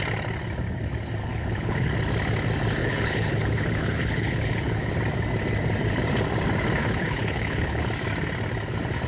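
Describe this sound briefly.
Class 37 diesel-electric locomotive's English Electric engine working hard as it hauls its train, growing louder through the clip, with its turbocharger whistle rising in pitch.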